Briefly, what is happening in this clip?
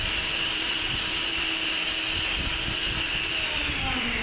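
3D-printed 80 mm electric ducted fan driven by a Racerstar BR2207S 2500 Kv brushless motor, run without its diffuser section.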